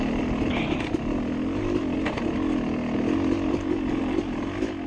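Dirt bike engine running while ridden, its pitch rising and falling with the throttle, with a few short knocks as it goes over the trail.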